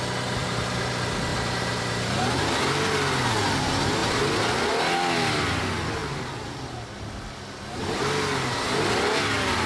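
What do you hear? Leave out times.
Rebuilt Toyota 3.4-litre V6 (5VZ-FE) in a 1999 Tacoma idling steadily.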